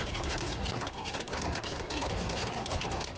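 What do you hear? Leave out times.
Heavy rain hitting a car's roof and windshield in dense, irregular taps, heard from inside the moving car over a low steady rumble of engine and road.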